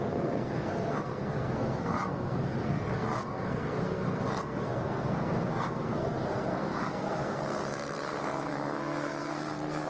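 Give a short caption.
Several racing motorcycles' engines running at once, revving as they race on the sand, their pitches rising and falling as they accelerate and pass.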